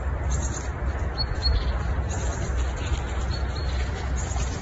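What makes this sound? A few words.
bird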